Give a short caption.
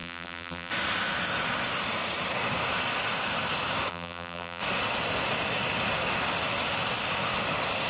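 Jet turbine of a scale Vario Lama radio-controlled helicopter running steadily, a thin high whine over a dense rush, while the model lifts off and flies.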